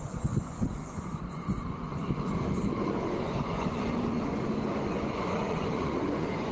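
A vehicle going by close to the street, its rushing noise swelling about two seconds in and then holding steady.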